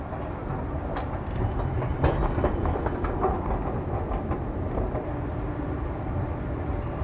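Passenger train running: a steady low rumble that swells about one and a half seconds in, with a few clattering knocks from the wheels at its loudest.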